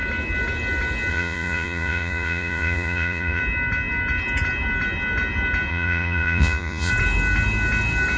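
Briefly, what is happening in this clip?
Freight train of hopper cars rumbling past over a grade crossing.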